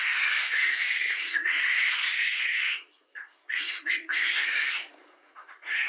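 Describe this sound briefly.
Dense chorus of many young Japanese quail chirping and peeping together, cutting out suddenly for brief moments a few times.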